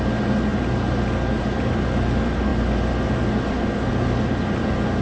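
Steady low mechanical hum of background machinery with a few faint, steady high tones over it.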